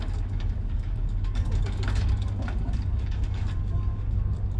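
Iron bar gate knocking and rattling in scattered clicks as a man climbs it, over a steady low engine-like rumble.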